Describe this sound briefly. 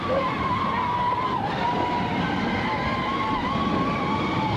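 Electric motor and gearbox of a ride-on toy Jeep whining as it drives through mud.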